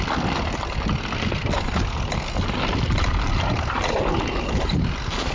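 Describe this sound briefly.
Mountain bike ridden over a rough dirt trail, its frame and chain rattling and knocking over bumps, with a steady low wind rumble on the camera microphone.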